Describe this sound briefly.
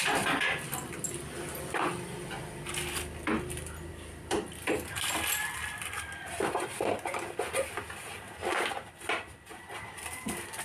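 Handling noise from unpacking riflescope accessories: a small plastic bag crinkling and rustling, and a string of sharp clicks and knocks as the metal scope rings and box parts are handled and set down on the floor.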